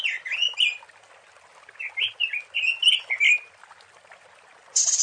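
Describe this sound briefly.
Female Pekin robin (red-billed leiothrix) calling, the hen's call that draws males.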